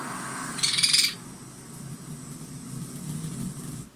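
Television programme sound heard through the set's speaker in a room: a low steady hum with a short, loud, bright burst about a second in.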